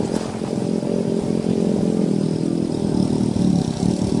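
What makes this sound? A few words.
engine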